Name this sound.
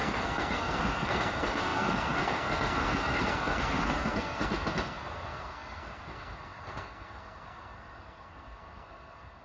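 train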